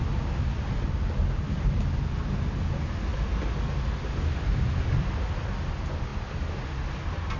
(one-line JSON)
{"title": "Irmingersgade (Blegdamsvej), København, Danmark - Sound of rain and thunder.", "date": "2022-07-12 15:10:00", "description": "Sound of rain on the balcony and the sound of thunder and sound of traffic on wet asphalt in the background.\nRecorded with zoom H6 and Rode ntg3. Øivind Weingaarde.", "latitude": "55.70", "longitude": "12.57", "altitude": "13", "timezone": "Europe/Copenhagen"}